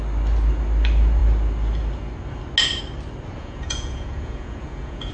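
Metal spoon clinking against a ceramic plate while scooping cheesecake: one sharp ringing clink about two and a half seconds in, and a lighter one about a second later.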